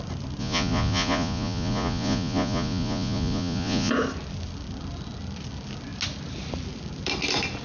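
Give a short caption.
Felt-tip sketch pen scratching faintly on paper while colouring.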